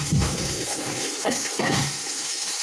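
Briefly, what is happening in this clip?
Sliced onions and chillies sizzling in hot oil in a kadai while a metal perforated ladle stirs and scrapes them against the pan.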